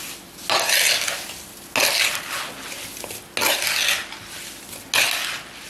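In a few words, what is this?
spoon stirring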